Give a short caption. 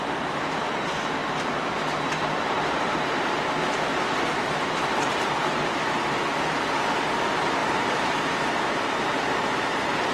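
Cabin noise inside a Volvo B10BLE single-deck bus on the move, its rear-mounted six-cylinder diesel and the road and tyre noise making a loud, steady drone with a few faint whining tones.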